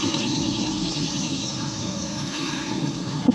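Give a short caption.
A steady motor hum on one low note, under a high, fine insect buzz.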